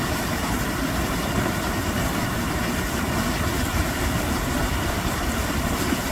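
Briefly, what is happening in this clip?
Stream water rushing and churning over rocks in white-water rapids, a steady, unbroken rush of water.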